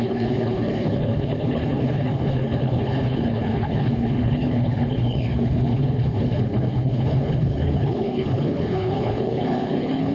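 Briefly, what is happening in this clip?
Limited Late Model race car's V8 engine heard from inside the cockpit, running loud and hard, its pitch dropping and climbing back a couple of times as the throttle is lifted and reapplied.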